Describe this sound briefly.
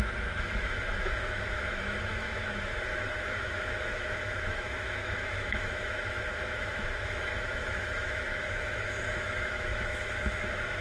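Caterpillar 140M Series 2 motor grader running steadily while grading dirt, heard from inside the cab: a low engine drone with a steady higher hum over it. A few sharp clicks or knocks break in.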